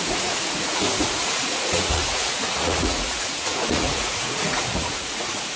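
Steady rush of a waterfall pouring into a rock pool, with splashing and irregular low thumps from a person swimming through the water.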